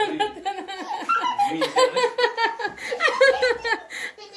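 Laughter: a run of short, rapid laughs that tails off near the end.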